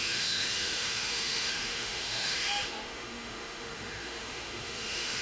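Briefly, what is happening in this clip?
Tracing lathe rough-cutting a laminated wooden propeller blank.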